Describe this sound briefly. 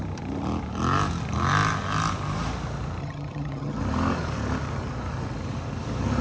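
ATV engines running and revving, the pitch rising and falling several times.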